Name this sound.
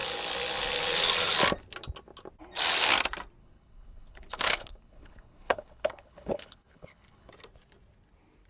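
power tool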